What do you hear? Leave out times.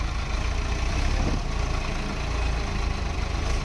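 Diesel tractor engines running steadily with a low rumble.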